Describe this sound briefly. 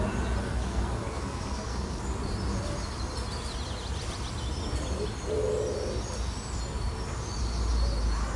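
Garden birdsong.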